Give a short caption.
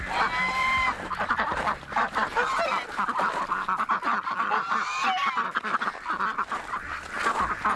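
A flock of white domestic ducks quacking over one another: many short, overlapping calls with no pause.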